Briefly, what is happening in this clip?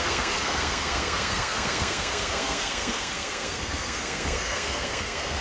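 Small sea waves washing up onto a sandy beach: a steady surf hiss. Under it is a low, fluttering rumble of wind on the microphone.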